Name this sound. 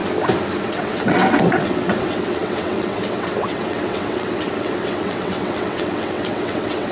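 machine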